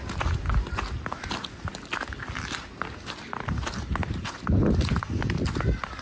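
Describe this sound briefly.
Footsteps of a person walking along a snow-covered village street, a steady run of short steps.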